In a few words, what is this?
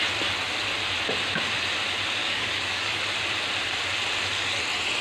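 frying food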